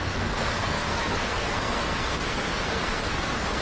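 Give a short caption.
Steady rain falling, with a low rumble of distant thunder swelling and fading underneath.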